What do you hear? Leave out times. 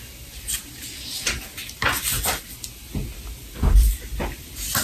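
Irregular hand-handling noises: vinyl pieces and double-stick tape rustling and crinkling as they are fitted, peeled and pressed by hand.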